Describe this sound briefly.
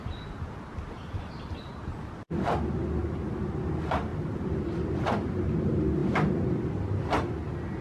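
A karate gi snapping with each stationary straight punch.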